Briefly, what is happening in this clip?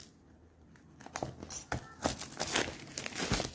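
Razor blade slitting the clear plastic shrink-wrap on a cardboard phone box in short scratchy strokes.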